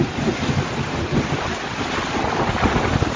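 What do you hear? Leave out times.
Storm wind gusting hard across the microphone with driving rain, a rushing noise that swells and eases in gusts.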